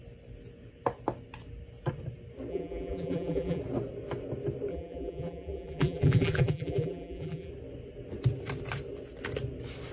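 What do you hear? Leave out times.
A deck of tarot cards being shuffled by hand: irregular bursts of quick card flicks and taps, with short pauses between.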